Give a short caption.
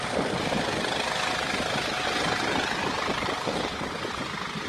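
Airbus Helicopters EC145 T2 air ambulance helicopter descending to land.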